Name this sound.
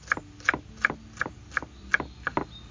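knife chopping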